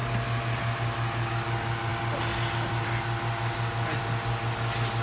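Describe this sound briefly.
A steady low mechanical hum with a few fainter steady tones above it, like a ventilation fan or air-conditioning unit running, with a few faint brief rustles.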